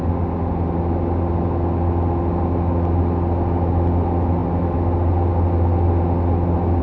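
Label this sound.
airplane engine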